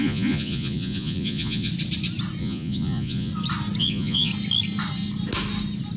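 Field ambience of insects, crickets chirring steadily, with three short bird chirps about halfway through. About five and a half seconds in comes one sharp clapperboard snap.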